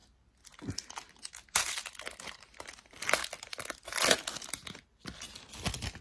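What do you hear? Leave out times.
A foil trading-card pack wrapper being torn open and crinkled by gloved hands, with irregular crackling rustles.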